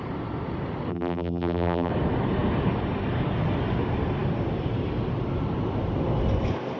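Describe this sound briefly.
Boeing 777-300ER jet airliner on final approach, its engines giving a steady, loud rumble and roar.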